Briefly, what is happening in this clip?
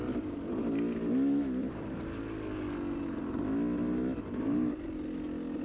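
Yamaha YZ250X two-stroke dirt bike engine under way on a trail, its pitch rising and falling again and again as the throttle is opened and closed.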